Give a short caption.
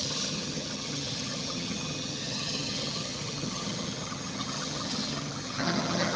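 Heavy construction machinery running, a steady engine drone that slowly shifts in pitch.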